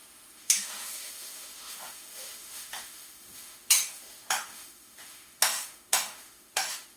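A spoon scraping and knocking against a frying pan as a corned beef mixture is stirred over the heat, each stroke followed by a brief sizzle. The strokes come irregularly at first, then about twice a second near the end.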